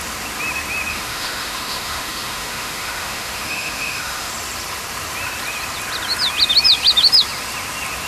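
A Common Yellowthroat sings one loud, quick phrase of sharp repeated notes about five and a half seconds in. Softer, repeated chirps from other birds go on throughout.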